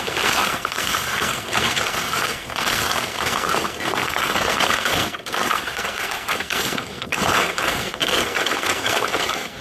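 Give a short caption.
Skis scraping and chattering over thin, crusty snow and slush on pavement, with many sharp clicks and knocks.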